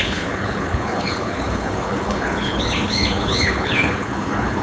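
Small birds chirping faintly: one falling chirp at the start, then a quick run of short chirps about two and a half seconds in, over quiet room background.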